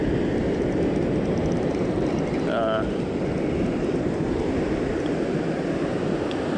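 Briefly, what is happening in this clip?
Steady rush of ocean surf and wind.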